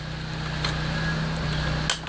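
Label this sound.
handling parts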